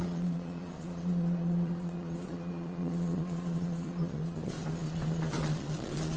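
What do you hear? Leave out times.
MAN 18.240 LF single-deck bus heard from inside the cabin while under way.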